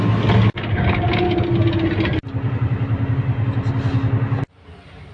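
Bus engine running, heard from inside the passenger cabin: a steady drone with road noise, broken by two abrupt cuts. Near the end it cuts off suddenly to a much quieter room.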